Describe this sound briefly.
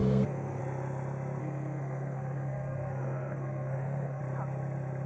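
Ferrari 430 Scuderia Spider 16M's 4.3-litre V8, fitted with a Capristo exhaust, idling steadily.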